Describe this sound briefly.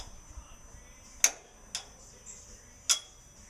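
About five sharp, irregular clicks and taps of generator engine parts being handled while the air cleaner housing comes off the carburetor.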